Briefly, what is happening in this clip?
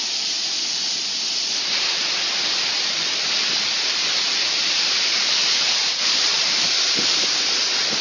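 Steady rushing of a waterfall and of the shallow stream tumbling over rocks below it.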